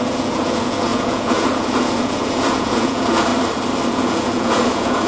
Workshop polishing machine
A machine used to polish and machine metal
buff, industrial, machine, machinery, mechanical, metal, polish, polishing, shed, tools, work, workshop